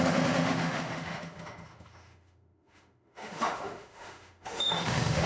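The 8 hp Briggs & Stratton engine of a Coleman 4000-watt generator is pull-started. It fires and runs for about two seconds, then winds down and dies. After another pull about three and a half seconds in, it catches and runs steadily. The mechanic blames the stall on the recoil starter dragging and braking the engine.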